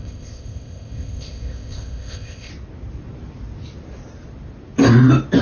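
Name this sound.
cough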